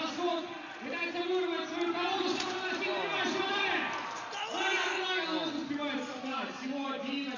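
A man speaking steadily, like running commentary.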